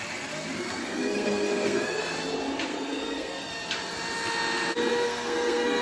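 Steady whir of a small electric motor running indoors, with a few faint held tones over it.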